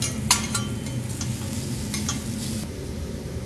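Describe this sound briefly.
Shrimp sizzling on a hot steel teppanyaki griddle.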